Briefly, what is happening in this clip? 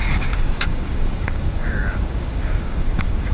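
A hooked catfish being landed into a boat: scattered knocks and thumps with a couple of short rustling bursts, over a steady low rumble of wind on the microphone.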